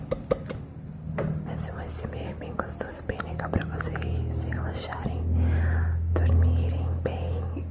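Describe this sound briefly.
A woman whispering close to the microphone, breathy and without clear words, with many small sharp clicks scattered through it.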